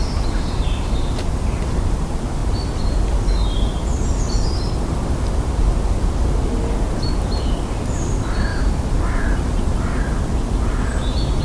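Crows cawing a few times in a run through the second half, with small birds chirping throughout, over a steady low rumble of wind.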